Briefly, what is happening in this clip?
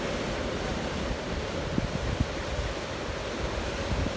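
Sea surf washing steadily, with wind gusting on the microphone.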